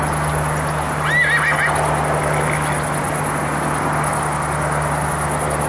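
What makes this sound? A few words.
jet engine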